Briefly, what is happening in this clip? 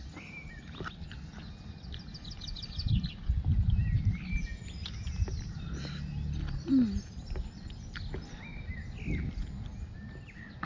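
Small birds chirping and calling over and over.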